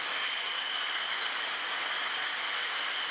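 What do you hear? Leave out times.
Glass bottles clinking and rattling steadily against each other as they ride a chain conveyor on a bottle-washing line, with a constant high ringing over the machinery noise.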